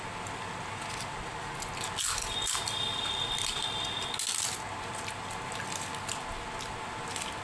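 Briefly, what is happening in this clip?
Crisp fried papad bitten and crunched.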